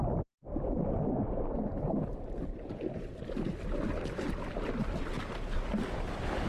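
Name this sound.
water splashing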